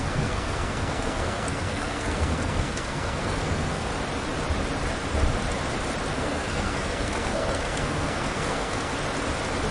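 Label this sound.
thunderstorm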